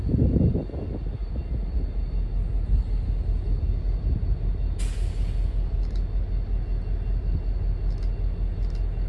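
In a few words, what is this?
passenger train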